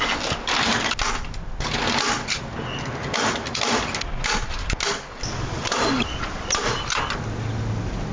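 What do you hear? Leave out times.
Staple gun driving staples through chicken wire into a wooden frame: a series of sharp, irregularly spaced clacks.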